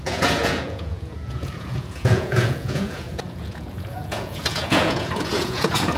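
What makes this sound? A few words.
ladle and pot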